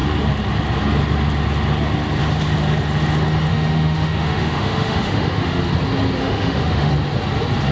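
Four-wheel-drive competition truck's engine running steadily, its engine speed changing a few times.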